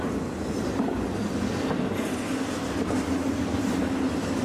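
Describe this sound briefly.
Double-stack intermodal container train passing close by: steel wheels rolling on the rails with a steady rumble and repeated clickety-clack as the well cars' trucks go over the track.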